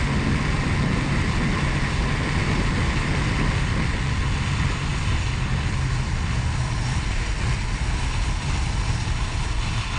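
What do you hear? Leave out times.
Motorcycle riding at road speed: steady wind noise on the mount-camera microphone over the engine's hum.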